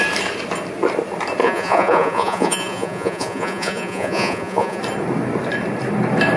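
Golden retriever eating cereal from a bowl: chewing and lapping, with a spoon clinking against the bowl, a burst of louder clinks and mouth noises about one and a half seconds in.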